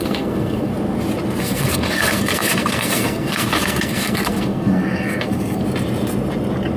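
Close-up chewing of a bite of fried, heavily breaded chicken sandwich, the breading crunching in a cluster of crisp crackles from about one and a half seconds in, then quieter chewing.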